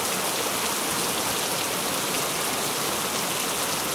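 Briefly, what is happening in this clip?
Steady hiss of recorded rain with a few faint drop ticks, the masking track of a subliminal audio.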